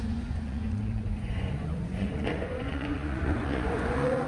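Sports car engine revving hard as the car accelerates away, the pitch easing after a shift early on and climbing again in the last couple of seconds.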